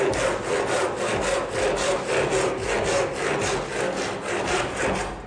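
Hand saw with freshly set teeth cutting through a wooden batten in quick, even back-and-forth strokes: a test cut after setting the teeth.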